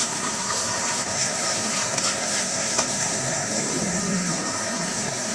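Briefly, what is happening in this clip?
Fried rice sizzling in a steel wok over a gas burner as it is stir-fried, a steady hiss throughout.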